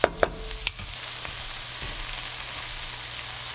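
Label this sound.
frying food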